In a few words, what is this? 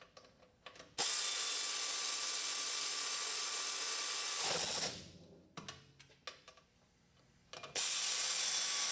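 air ratchet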